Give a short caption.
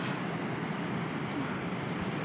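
A steady, even rushing noise at a constant loud level, with faint short high ticks or chirps scattered above it.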